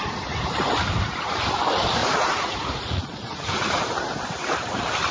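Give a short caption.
Small waves lapping and washing up onto a sandy shore, with wind buffeting the microphone.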